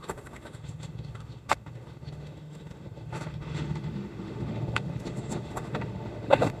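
Footsteps on a concrete driveway coming closer, over a low steady hum that grows slowly louder, with scattered clicks and one sharper click about one and a half seconds in. A short high-pitched cry sounds near the end.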